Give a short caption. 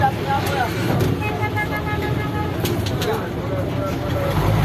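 Minibus engine running in slow street traffic, heard from inside the cab.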